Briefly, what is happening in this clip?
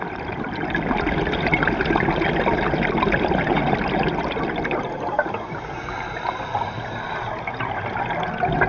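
Scuba diver breathing through a regulator underwater.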